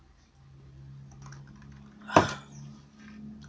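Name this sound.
knock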